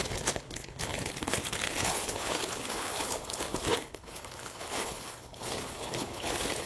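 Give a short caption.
Plastic cereal bag liner crinkling and rustling as it is handled and squeezed, with irregular crackles throughout.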